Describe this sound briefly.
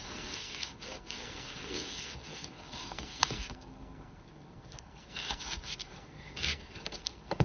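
Red Scotch-Brite pad and cloth rubbing over a forged piston's oily crown to scrub off carbon deposits: many short, irregular scrubbing and wiping strokes.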